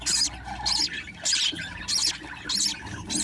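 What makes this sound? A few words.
budgie chick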